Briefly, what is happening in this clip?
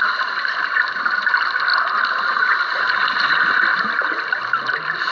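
Underwater hiss and crackle picked up by a camera in its dive housing, with about half a dozen louder bursts of bubbling from a scuba diver's exhaled breath through the regulator.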